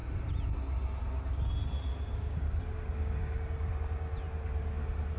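Diesel locomotives of a WDG-4 pair running with a low, steady rumble. Short falling bird chirps repeat over it, and a steady hum joins about two and a half seconds in.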